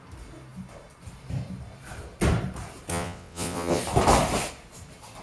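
Thuds and slaps of bare hands and feet on gym mats as a child tumbles across them: several separate impacts starting about two seconds in, with a longer scuffing thud around three and a half seconds in.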